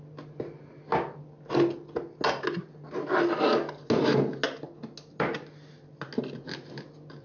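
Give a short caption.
Small screwdriver prying and scraping at a washing machine's plastic detergent-drawer housing, working its snap-fit clips loose: irregular scraping with many sharp plastic clicks and snaps.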